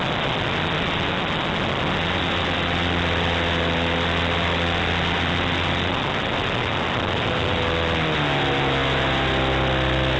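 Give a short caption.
OS FS-120 Surpass III pumped four-stroke glow engine turning a 16x6 propeller, running at high power and heard from on board the model.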